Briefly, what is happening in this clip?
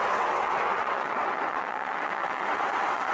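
Passing road traffic.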